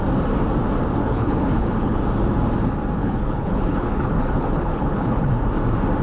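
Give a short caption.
Steady road noise from a moving car, heard from inside the cabin: an even rumble of tyres and engine.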